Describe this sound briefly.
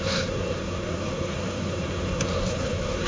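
Typing on a computer keyboard.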